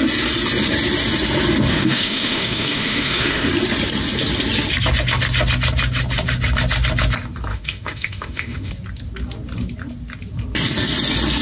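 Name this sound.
sink tap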